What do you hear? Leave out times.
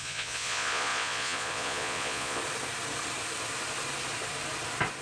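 Boiling water poured into a hot wok over pan-fried threadfin fish.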